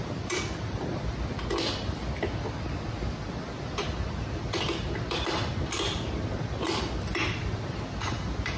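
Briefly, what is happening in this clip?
Sharp metallic clicks at an irregular pace, sometimes several in quick succession, as a 10 mm wrench is worked around a dirt bike's chain adjuster bolt, turning it to take slack out of the chain.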